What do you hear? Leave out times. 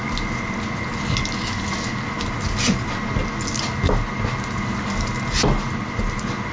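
A knife knocking and tapping on a cutting board as a large soft-shelled turtle is cut apart at the joints: irregular sharp knocks, about eight louder ones spread out, over a faint steady hum.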